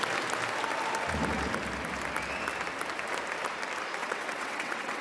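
A large crowd applauding inside a cathedral, a dense clatter of clapping that cuts off abruptly near the end.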